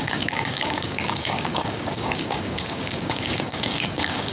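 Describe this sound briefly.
A dog chewing, gnawing and licking a raw veal heart: a steady run of irregular small clicks and smacks of teeth and mouth.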